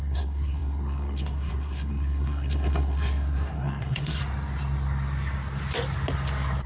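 A steady low hum while a compound bow is held at full draw, then several sharp clicks near the end as the bow is shot.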